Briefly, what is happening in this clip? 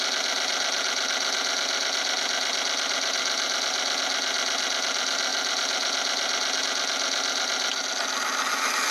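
Oil film strength test machine: a few clicks and knocks as it is set up.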